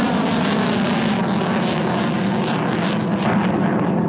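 Rocket motor of a launched missile: a loud, steady rushing noise with a low hum underneath that starts abruptly, its highest hiss thinning out near the end.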